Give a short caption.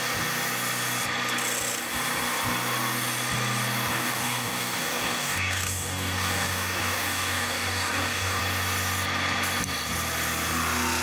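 Metal spinning on a lathe: a steel spinning tool pressed against a thin 20-gauge brass disc as it turns on a wooden form, giving a steady scraping, rubbing hiss.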